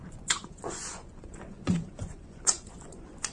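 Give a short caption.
Close-miked eating sounds of a person chewing a mouthful of pork curry and rice.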